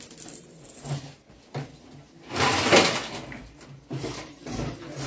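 Scattered small clicks and clinks of objects being handled, with a louder rustle lasting about a second near the middle.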